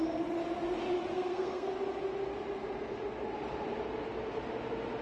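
Type 81-540.2 metro train accelerating away from the platform: its traction motors give a whine that slowly rises in pitch over the rumble of the wheels on the rails, echoing under the station vault.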